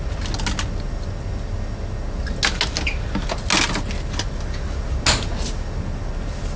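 Light clicks and rattles of plastic food containers being handled in a fridge, with sharper clicks about two and a half, three and a half and five seconds in, over a low steady hum.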